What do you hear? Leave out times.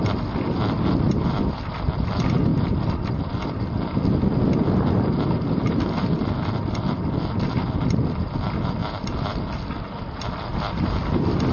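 Wind buffeting the microphone of a camera on a moving bicycle's handlebars: a loud, low rumbling noise that swells and eases in gusts.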